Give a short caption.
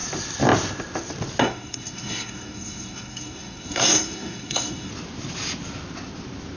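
Hands handling a crocheted yarn piece: scattered soft clicks, taps and rubbing.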